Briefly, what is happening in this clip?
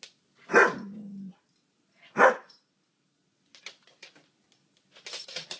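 Husky barking at an unfamiliar ball toy.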